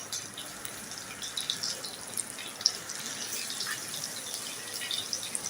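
Kababs frying in a pan of hot oil: faint, irregular sizzling crackles and small pops, with one sharper pop about halfway through.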